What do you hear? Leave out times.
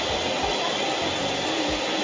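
Electric hand mixer running steadily, its beaters whisking egg and oil into mayonnaise in a plastic tub.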